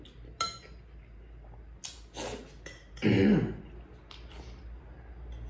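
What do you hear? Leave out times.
Spoon clinking against a soup bowl in a few separate light clinks.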